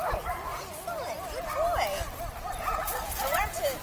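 German shepherd whining with a high, wavering pitch, broken by a few short yips, during Schutzhund bite-sleeve work.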